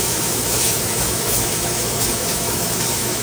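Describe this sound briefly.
Jerk chicken pieces sizzling on a stovetop grill pan, a steady hiss, with a few light clicks as tongs turn the pieces.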